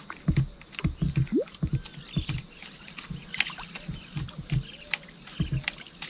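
Soft, irregular hollow knocks and lapping against a plastic kayak hull as the standing angler shifts his weight and jerks the rod to work a lure. Birds chirp in the background.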